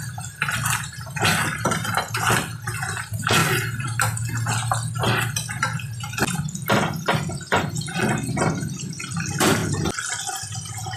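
Silicone spatula stirring fried chicken pieces through a bubbling, simmering sauce in a nonstick pan: a run of wet clicks, knocks and splashes against the pan over a steady low hum. The knocks thin out near the end.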